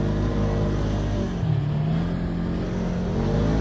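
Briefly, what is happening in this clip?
Vehicle engine running under acceleration.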